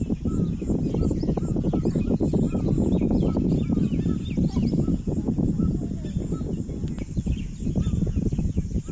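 Small birds chirping and calling throughout, over a loud, rough low rumble of wind buffeting the microphone.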